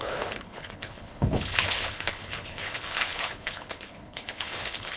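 Strips of sealed plastic diamond-painting drill bags being handled and pulled across a table, crinkling irregularly, with a soft thump about one and a half seconds in.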